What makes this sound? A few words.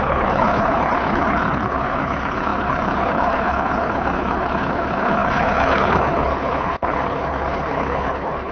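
tractor engine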